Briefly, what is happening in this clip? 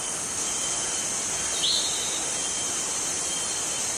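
Forest ambience: a steady high-pitched insect drone.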